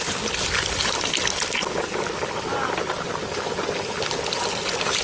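Curry bubbling at a hard boil in a large open wok while cut drumstick (moringa) pods are tipped in, splashing and plopping into the liquid a few times.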